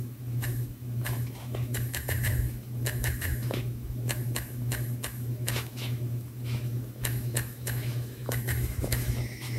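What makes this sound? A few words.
phone typing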